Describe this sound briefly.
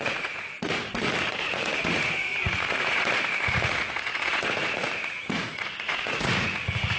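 Fireworks display: dense, rapid crackling and popping from spark-spraying ground fountains over a steady high-pitched hiss.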